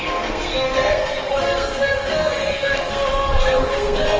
Cerezales del Condado, León, España - Taller MT Trabajadores cantando
En la obra de las nuevas instalaciones, los operarios cantando y escuchando la radio mientras trabajan
León, Spain, 13 June 2015, 11:17